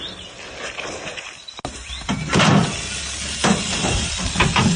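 Metal door of a small stainless-steel wood-fired oven being opened with one loud clank, followed by a few lighter metallic clicks and knocks as it is handled.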